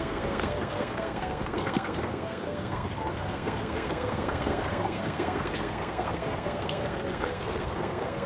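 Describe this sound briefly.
Water dripping and trickling onto wet pavement, with many small drip clicks over a steady wash. A light background tune of short single notes plays over it.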